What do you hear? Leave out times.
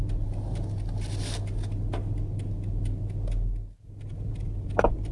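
Small clicks, taps and rustles of fried cauliflower florets being handled off a paper towel and laid into a pot. A steady low hum runs underneath.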